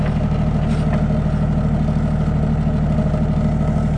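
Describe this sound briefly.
Yanmar mini-excavator's diesel engine running steadily close by.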